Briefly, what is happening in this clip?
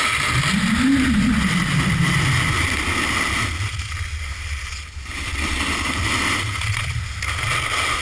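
Snowboard sliding and carving on packed snow, a continuous scraping rumble that swells and falls with each turn, mixed with wind rushing over a pole-mounted GoPro's microphone.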